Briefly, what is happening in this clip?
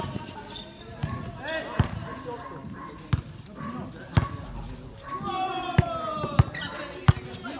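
Basketball bouncing and being dribbled on a hard court during a game: repeated sharp bounces throughout, with players' voices calling out.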